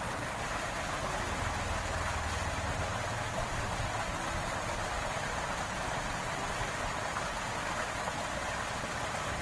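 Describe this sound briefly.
Small waterfall pouring into a stream.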